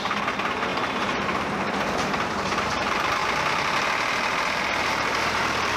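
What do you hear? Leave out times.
Diesel tractor engine running steadily.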